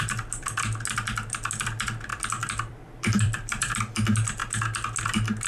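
Fast typing on a 1stplayer FireRose mechanical keyboard with blue switches: a dense run of clicky keystrokes, with a brief pause about halfway through.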